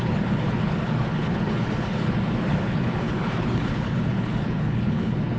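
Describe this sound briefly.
Universal U650 tractor's four-cylinder diesel engine running steadily under load, together with the mounted Zmaj-Zemun 223 corn picker working as it takes in a row of dry corn stalks. The sound is loud and even throughout, with no change in engine speed.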